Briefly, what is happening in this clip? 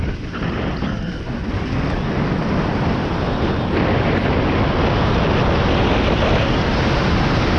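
Wind rushing over the camera microphone while skiing downhill at speed, mixed with the hiss of skis running over groomed snow.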